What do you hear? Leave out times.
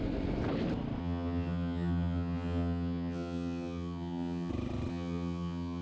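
Yamaha WR155R dual-sport motorcycle's engine running under way, recorded from the rider's position, with abrupt changes in tone where clips are spliced together. On the dirt trail the engine pitch rises and falls as the throttle is worked.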